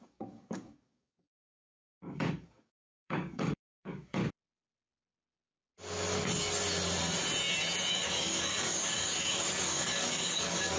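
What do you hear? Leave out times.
Homemade drill press boring holes in plywood: its motor whines steadily, the pitch dipping and recovering as the bit bites, between rustles and knocks of wood shavings being brushed away.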